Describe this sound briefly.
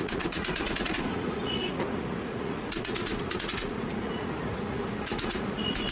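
Hammer tapping a steel chisel, metal on metal, in short clusters of quick strikes while chipping old mortar and rust from the rim of a tiled floor drain opening.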